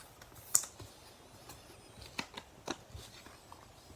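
Trading cards and their plastic pack wrapper being handled by hand: a few faint clicks and crinkles, the sharpest just under a second in.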